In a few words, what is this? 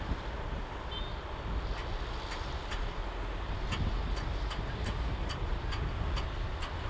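truck engine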